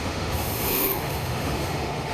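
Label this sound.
freight train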